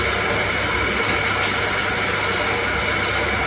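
Electric kettle heating water: a steady rumbling hiss with a low hum underneath.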